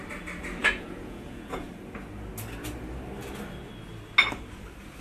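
Light clicks and knocks of a kitchen knife and a slit eggplant being handled over a metal baking pan, with a sharp clink about a second in and a louder metallic clink about four and a half seconds in that rings briefly.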